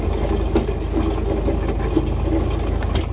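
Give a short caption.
Massey Ferguson MF 30 industrial tractor engine running steadily while its Farmi 501 winch drags a heavy sugar pine log uphill.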